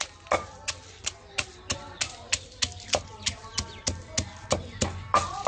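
Wooden pestle pounding dried red chillies in a stone mortar, steady knocks about three a second, a few of them harder near the end.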